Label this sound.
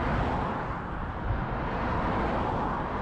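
vehicle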